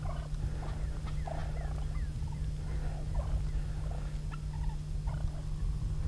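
Wild turkey toms calling softly in short, scattered notes, over a steady low rumble.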